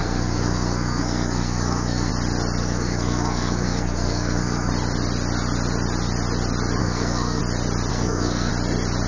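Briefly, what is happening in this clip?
Steady low electrical hum with hiss from the recording.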